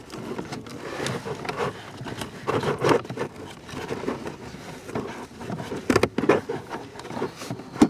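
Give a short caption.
Old cabin air filter being worked out of its plastic housing by hand: the frame and pleated media scrape and rustle against the housing.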